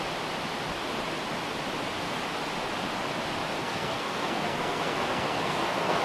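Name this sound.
stream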